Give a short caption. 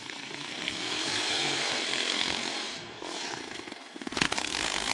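Yamaha Raptor 660 quad's single-cylinder four-stroke engine revving hard.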